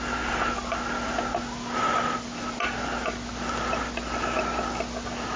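Small precision screwdriver working the tiny screws of a QHYCFW3 filter wheel's housing: scattered light ticks and clicks, with one louder click about two and a half seconds in.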